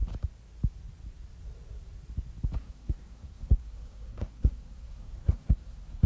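Stylus tip tapping and clicking on a tablet's glass screen during handwriting: irregular light taps, a few a second, over a faint low hum.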